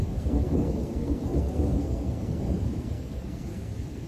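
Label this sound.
thunder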